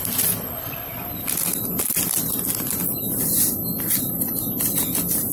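Plastic coffee packet crinkling and rustling as it is handled and opened, with a cluster of sharp crackles about one and a half seconds in.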